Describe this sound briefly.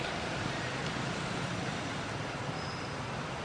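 A steady low engine hum under a constant noisy wash, easing slightly in level: background motor-vehicle noise.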